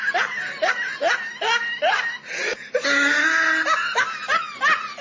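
A person laughing in a run of quick, repeated bursts, broken about three seconds in by a longer held vocal sound.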